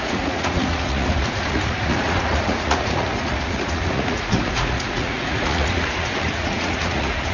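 Wet falling snow pattering: a steady hiss with many small, scattered ticks over a low steady rumble.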